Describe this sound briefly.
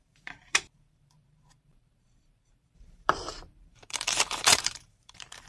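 Close-up handling sounds from a DIY candy kit. Short rustling bursts come first.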